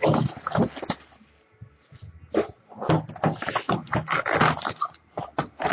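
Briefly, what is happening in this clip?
Sealed cardboard trading-card box being unwrapped and opened by hand: plastic wrap crackling and cardboard rustling in a run of sharp crackles.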